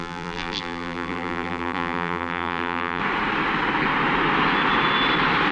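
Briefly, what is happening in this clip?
A steady rushing roar that swells gradually louder.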